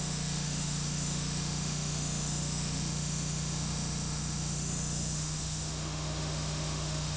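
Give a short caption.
EZ Boardwalk 40 bandsaw mill under full throttle, its gas engine running at a steady high speed while the band blade saws lengthwise through a log.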